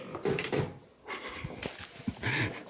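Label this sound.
knock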